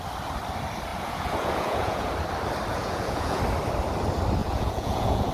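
Ocean surf washing on the shore, swelling about a second in, with wind buffeting the microphone.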